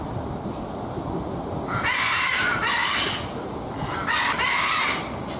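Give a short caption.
Otter giving harsh, high squealing calls, about seven, mostly in close pairs, while it handles and eats a worm, over the steady rush of a stream.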